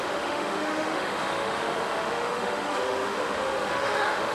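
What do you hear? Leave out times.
Cabin sound of a 2008 New Flyer C40LFR transit bus under way, with its Cummins Westport ISL-G natural-gas engine and Allison B400R6 automatic transmission pulling.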